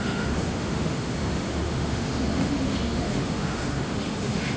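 Steady outdoor background hiss with faint, short, high chirps repeating through it, and one sharp click just after the start.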